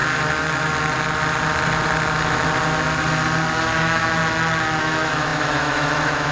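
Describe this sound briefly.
S650APM hexacopter's six electric motors and propellers in flight, heard from its own onboard camera: a steady hum-whine made of several tones whose pitches keep wavering up and down as the motor speeds are varied to hold the craft in the air.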